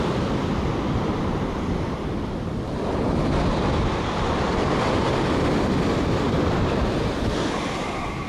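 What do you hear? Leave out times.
Surf breaking and washing up a sandy beach, with wind buffeting the microphone; the rush swells and eases as the waves come in.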